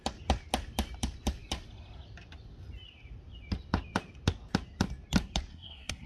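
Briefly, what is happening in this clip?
Hammer driving nails through the nailing flange of vinyl siding, in several quick runs of sharp strikes.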